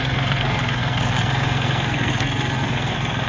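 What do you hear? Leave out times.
Diesel engine of a 38 hp Kubota compact tractor with front-end loader running steadily while the tractor is driven, with scattered small clicks and knocks.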